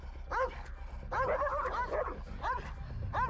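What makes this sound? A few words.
dog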